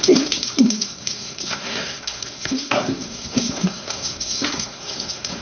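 Puppies giving short yaps in the first second and a few more later, over light clicks and pattering of paws on the floor.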